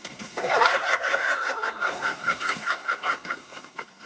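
A person laughing in a quick run of high-pitched giggles that starts about half a second in and lasts about three seconds.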